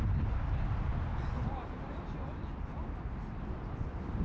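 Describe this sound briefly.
Outdoor street ambience: wind rumbling on the microphone over distant traffic.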